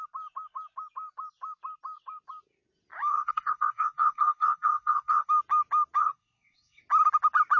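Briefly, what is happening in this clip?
Zebra dove (perkutut) cooing.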